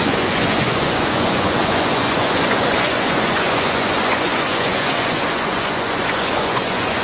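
Steady rush of shallow surf, small breaking waves and whitewater washing around a wading angler.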